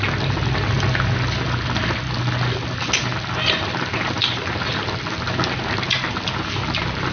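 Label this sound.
boiling broth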